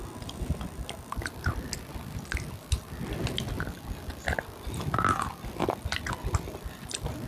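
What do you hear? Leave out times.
Red slate pencil (sileti) being bitten and chewed close to a clip-on microphone. There are sharp, irregular crunches and cracks over quieter chewing, with several much louder snaps spread through.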